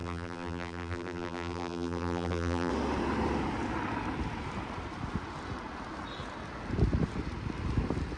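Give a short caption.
Road traffic passing on a busy main road, with wind noise on the microphone from riding. Several vehicles swell past and fade over a steady low rumble.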